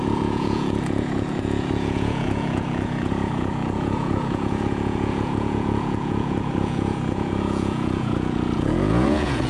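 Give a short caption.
GasGas 280 trials motorcycle's two-stroke single-cylinder engine running at low revs with occasional throttle blips.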